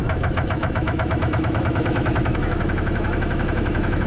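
A passenger boat's motor running steadily just after being started, with a rapid, even beat.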